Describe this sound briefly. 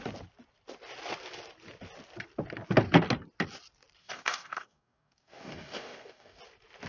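Black plastic trash bag rustling and crinkling in irregular bursts as it is handled and lifted out of a plastic kayak's cockpit, with a few thumps.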